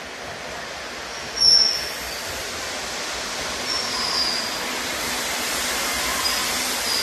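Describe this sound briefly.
Madrid Metro 2000A-series train running into an underground station, its noise building as it arrives.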